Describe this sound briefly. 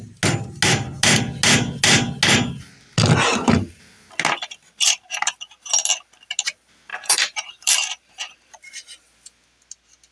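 Hammer tapping on steel nails at a wooden board, in quick runs of blows with pauses between.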